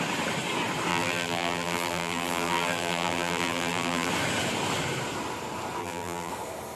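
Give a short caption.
Coimbatore Shatabdi Express's horn sounding as the train approaches at speed: three shorter blasts, the third louder.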